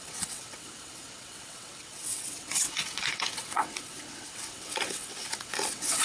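1982 Donruss baseball cards being handled: stiff card stock sliding and tapping against other cards and a stack, as faint clicks and rustles in two short clusters, about three seconds in and again from about five seconds in.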